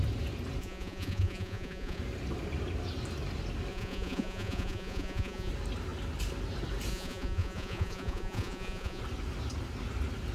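Steady trickling and swirling of pool water, with a low hum beneath, while a hose-connected Steinbach pool-cleaning robot runs over the pool floor. A few faint clicks are heard in the mix.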